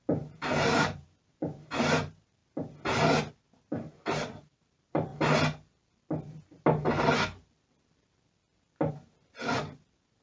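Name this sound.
hand plane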